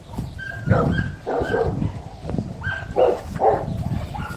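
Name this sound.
dog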